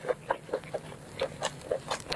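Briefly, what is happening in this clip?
Close-miked eating sounds: wet chewing, lip-smacking and mouth clicks as soft, sauce-glazed skewered meat and mushrooms are bitten off bamboo skewers and chewed, with a faint steady low hum underneath.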